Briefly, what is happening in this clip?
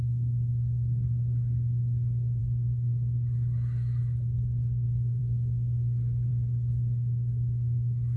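A steady low hum at an even level throughout, with faint scattered short sounds over it.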